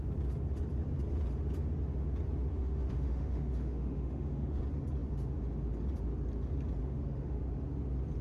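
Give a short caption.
ATR 72-600 twin-turboprop cabin sound on landing.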